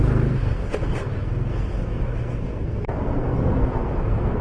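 TVS Apache RTR 160's single-cylinder engine running steadily on the move, as heard from the rider's camera.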